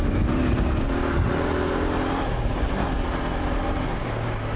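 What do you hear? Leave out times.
Honda Africa Twin's V-twin engine under load on a steep dirt climb, its revs rising and falling again and again as it is ridden uphill. The bike has ignition trouble that leaves it short of power and response, which the owner hopes is just worn spark plugs.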